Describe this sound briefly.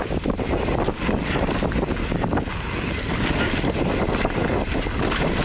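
Wind buffeting the microphone over a mountain bike clattering and rattling on a fast, rough trail descent, with many small knocks from roots and rocks.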